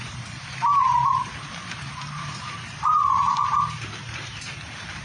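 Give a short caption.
Zebra dove (perkutut) cooing.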